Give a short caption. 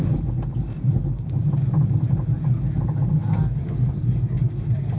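Passenger train running, heard from inside the carriage: a steady low rumble.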